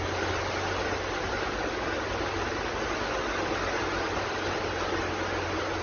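Steady rush and wash of water as a vehicle drives through ankle-deep floodwater, with a low engine hum underneath.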